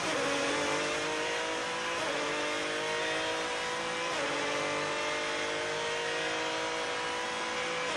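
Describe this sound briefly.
Ferrari 550 Maranello GT1 race car's V12 heard onboard, pulling hard up through the gears with three upshifts.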